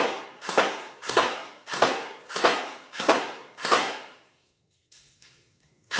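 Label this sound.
airsoft gun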